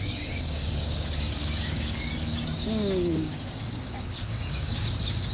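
A large roosting flock of great-tailed grackles singing together on power lines: a dense chorus of squeaky, rising and falling whistles and chatter, over a steady low traffic rumble.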